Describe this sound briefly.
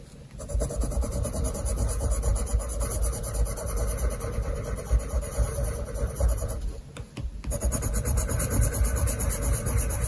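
Coloured pencil shading on paper: a steady, fast scratching of short back-and-forth strokes, stopping briefly a few times.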